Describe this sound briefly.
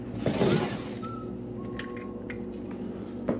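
Kitchen work over a steady electrical hum from an appliance.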